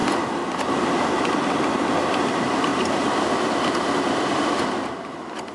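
Car heater and air-conditioning blower fan blowing hard, a steady rush of air that eases off about five seconds in as the fan speed is turned down.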